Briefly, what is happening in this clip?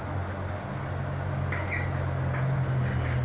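Light clicks and taps of fingers working a wire into the screw terminals of a plastic switch-and-socket board.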